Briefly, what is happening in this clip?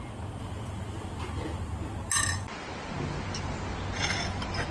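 Small clicks, taps and clinks of things being handled at a kitchen counter over a steady low hum.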